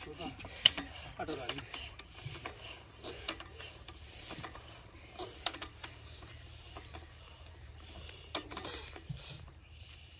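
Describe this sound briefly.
Single-cylinder stationary diesel engine, rated 12 hp, being hand-cranked to start.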